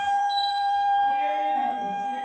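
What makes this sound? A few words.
buzzer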